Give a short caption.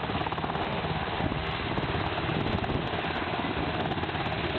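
UH-60 Black Hawk helicopter hovering low for a sling-load hookup. Its rotors and twin turboshaft engines make a loud, steady din that never lets up.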